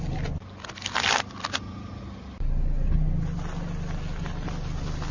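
Car tyre rolling over sealed plastic cups, with crackling and a loud crunch of plastic being crushed about a second in, over the car's engine. From about two and a half seconds in, the car engine runs steadily.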